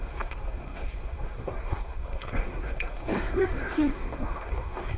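Mouth sounds of eating close to the microphone: chewing and biting on rice and fish curry, with small scattered clicks as fingers mix and pick up rice on a steel plate. A few short pitched sounds rise in the background about three and a half seconds in.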